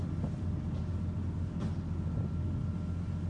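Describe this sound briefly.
Lobster boat's inboard engine running steadily under way, a constant low hum, with some wind on the microphone.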